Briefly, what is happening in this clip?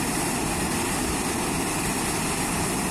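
Brown floodwater of the Brantas River pouring over a rubber dam and churning below it: a loud, steady rush of water.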